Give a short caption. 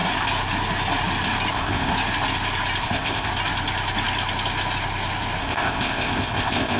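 Tractor-driven brick crusher running: a steady engine drone under rapid clattering and crunching as broken bricks are fed in and crushed.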